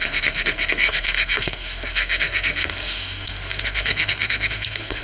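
Coloured pencil shading on card in quick back-and-forth scratchy strokes, about nine a second, with a few sharper ticks of the pencil near the middle and end.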